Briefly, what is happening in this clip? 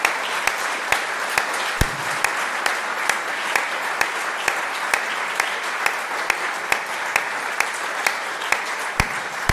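Audience applauding.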